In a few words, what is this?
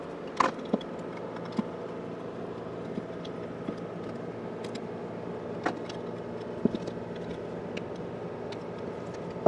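hand tools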